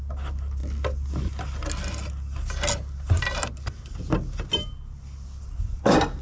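Metal clicks and scrapes of adjustable pliers gripping and turning a black iron pipe fitting, then of the iron fittings handled by hand, with a sharp knock about six seconds in, over a steady low hum.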